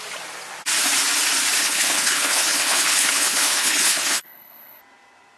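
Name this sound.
running water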